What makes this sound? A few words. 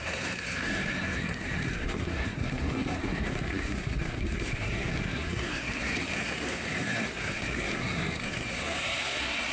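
small engine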